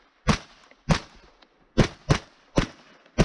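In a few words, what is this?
rifle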